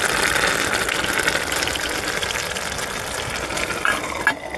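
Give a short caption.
Water heating in a lidded metal camping pot over a small wood fire, with a steady hiss and bubbling.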